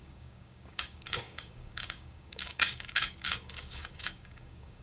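Small hard parts, metal or glass-like, clinking and clicking as they are handled: about a dozen sharp clinks between about one and four seconds in.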